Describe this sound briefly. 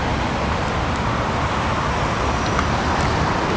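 Steady rushing noise of the flooded Delaware River running high and fast, with wind on the microphone.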